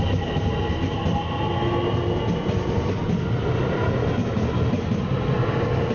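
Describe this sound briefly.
Electric commuter train passing through a level crossing: wheels clattering over the rail joints under a steady rumble, with a motor whine rising slightly in pitch. The crossing's alarm bell rings over it.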